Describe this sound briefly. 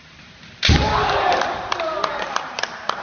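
Kendo sparring.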